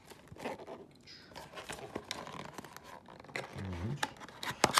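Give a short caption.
Cardboard and plastic packaging of a Yu-Gi-Oh special edition box being torn open and handled, with tearing, crinkling and sharp clicks.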